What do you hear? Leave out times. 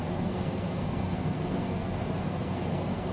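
Air conditioner running steadily: an even rush of air over a constant low hum, with no change in speed or pitch.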